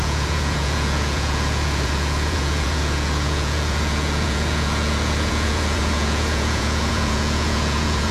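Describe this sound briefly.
Single-engine light aircraft's piston engine and propeller running steadily in flight, heard from inside the cockpit.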